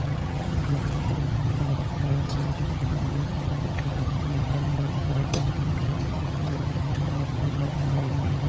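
Steady low rumble of a hawker-stall kitchen's machinery, with a few light clinks of a metal ladle against the pot and bowl as curry is served.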